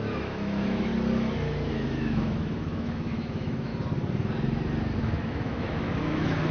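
An engine running steadily, its low hum slowly growing louder toward the end.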